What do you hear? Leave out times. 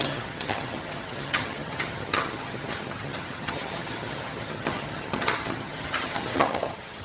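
Cardboard motherboard retail box being handled and opened: scattered light knocks, taps and rustles of the box, its flap and inner packaging.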